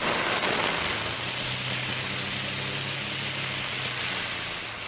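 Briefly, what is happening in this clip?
Xplode Storm ground spinners spinning and spraying sparks, a loud hiss that comes in several long runs as one spinner after another burns.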